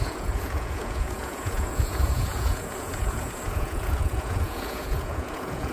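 Wind buffeting the microphone of a camera on a moving bicycle: an uneven low rumble with a faint hiss above it.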